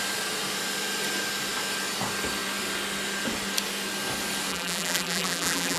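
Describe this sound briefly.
Robot vacuum cleaner running across a parquet floor: a steady whirring hiss with a thin high whine and a few faint clicks.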